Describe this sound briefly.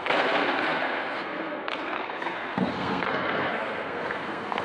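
Ice hockey goalie drill.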